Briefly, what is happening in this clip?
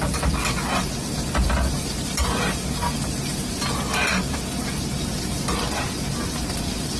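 Steak sizzling in butter in a Hexclad frying pan, a steady hiss throughout, while it is basted.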